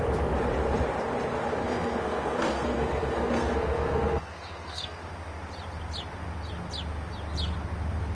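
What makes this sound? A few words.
train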